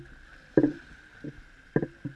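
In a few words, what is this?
water waves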